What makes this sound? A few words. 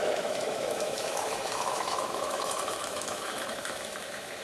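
kettle pouring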